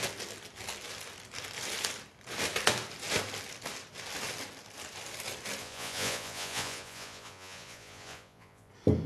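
Clear plastic packaging bag crinkling and rustling as a flexible gorillapod tripod is worked out of it, stopping a little before the end, followed by a single dull thump.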